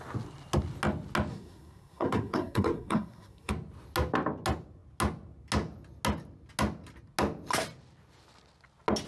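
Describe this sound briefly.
A claw hammer nails a wooden wall stud, with about twenty sharp strikes in quick groups.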